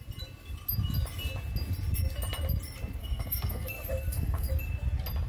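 Wind chimes ringing now and then with short notes at several different pitches, over a low steady rumble.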